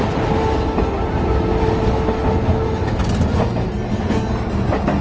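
Streetcar running along street track, heard from aboard: a steady low rumble with a motor hum for the first three seconds, then the wheels clicking over the track several times near the end.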